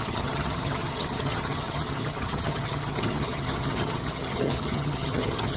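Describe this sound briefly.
Chicken and vegetable stew simmering in a pan, a steady bubbling hiss, while a spatula stirs it.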